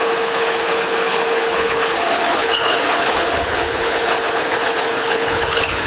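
Metal lathe turning slowly while a 13/16-inch twist drill cuts into a spinning metal workpiece, opening up a 3/8-inch pilot hole: a steady machine-and-cutting noise with a steady tone. Near the end the tone stops and a quick run of sharp clicks and ticks follows.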